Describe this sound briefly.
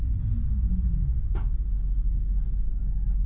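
Tram running along the track, heard from the driver's cab.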